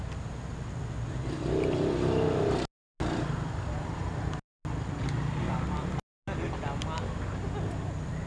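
Indistinct low voices over a steady low rumble. The sound cuts out completely three times, for a fraction of a second each.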